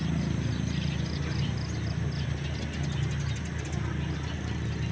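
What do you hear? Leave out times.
Outdoor ambience: birds chirping over a steady low hum.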